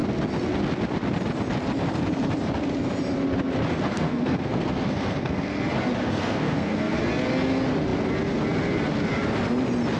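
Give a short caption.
Snowmobile engine running on a trail ride, its pitch rising and falling as the throttle opens and closes.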